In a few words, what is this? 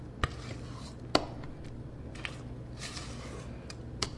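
kitchen utensils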